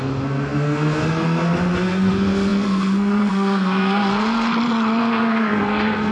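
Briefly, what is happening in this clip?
Suzuki Swift rally hatchback's engine revving hard, its pitch climbing and falling again and again as it accelerates and brakes between tight turns. Tyres squeal in several of the corners.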